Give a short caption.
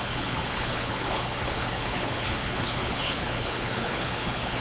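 Room tone in a lecture space: a steady low hum under an even hiss, with a few faint soft ticks.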